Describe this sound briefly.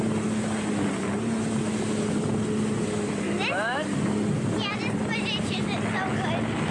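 Personal watercraft (jet ski) engine running at a steady cruising speed.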